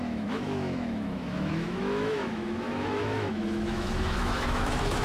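Car engine revving, its pitch rising and falling several times, with a rush of noise building toward the end.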